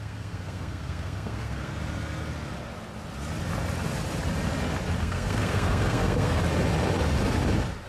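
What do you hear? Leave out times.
Jeep Wrangler JK engine running as it crawls up a rutted dirt trail.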